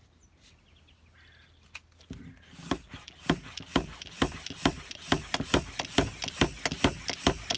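Hand-pump garden pressure sprayer being pumped up, quick regular strokes about four a second starting a couple of seconds in. The sprayer seems to be leaking pressure somewhere.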